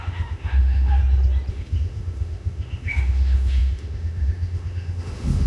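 Rural yard ambience: distant chickens calling faintly now and then over a low, uneven wind rumble on the microphone.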